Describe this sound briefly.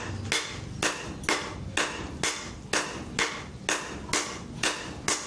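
Hand hammer forging red-hot leaf-spring steel on a steel post anvil.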